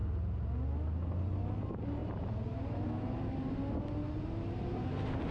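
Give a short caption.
Car drifting through a figure-8: the tyres squeal in long, wavering tones while the engine revs rise and fall over and over.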